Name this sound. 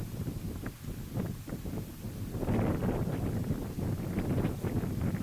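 shotgun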